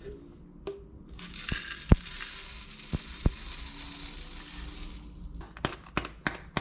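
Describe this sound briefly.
Gloved hands crinkling and tearing open a small paper sachet, in several spells of rustling and tearing.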